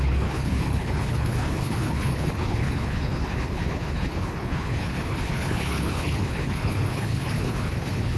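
Steady road traffic noise from passing cars, vans and motorbikes, with a deep rumble.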